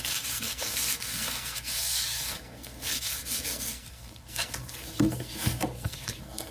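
A sharp knock, then a shop towel rubbing steadily over a polished steel vise base for a couple of seconds. Later, clicks and scraping of a flat metal tool prying at the rim of a body filler can, with a sharp metallic crack, the loudest sound, as the lid pops.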